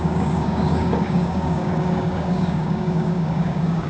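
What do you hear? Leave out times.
Tata Hitachi tracked hydraulic excavator working: the diesel engine and hydraulics run steadily, with a faint tone that comes and goes as the arm and bucket move. Several short sharp knocks of bucket and rock break through.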